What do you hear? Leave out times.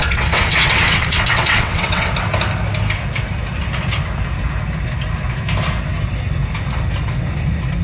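AGS electric swing-gate arm opener running after a press of its remote, a steady low hum as the arm moves the gate.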